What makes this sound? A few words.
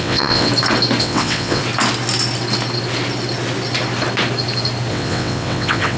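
puppy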